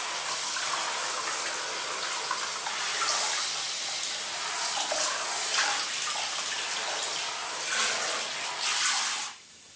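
Handheld shower head spraying water onto a dog's wet coat and into a water-filled plastic tub, a steady rush that is shut off abruptly about nine and a half seconds in. A few faint drips follow.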